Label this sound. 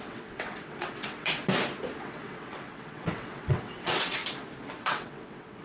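knocks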